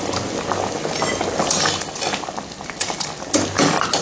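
Sambar simmering faintly in a stainless steel pot, with soft clicks of a steel ladle against the pot as it is stirred; the clicks are sharper and more frequent in the last second and a half.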